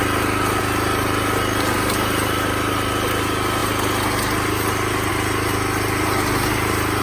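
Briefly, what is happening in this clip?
Small petrol engine of an ISEKI walk-behind rice reaper-binder running steadily under load while it cuts and bundles standing rice.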